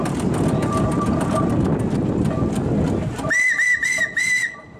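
A steady rumbling noise, then about three and a half seconds in, four short toots of a steam traction engine's whistle, each rising and falling slightly in pitch.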